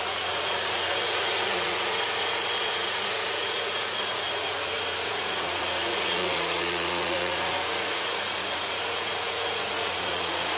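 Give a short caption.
Bagless upright vacuum cleaner running steadily as it is pushed back and forth over a rug, a constant motor drone with a thin high whine, its pitch shifting slightly as the head moves.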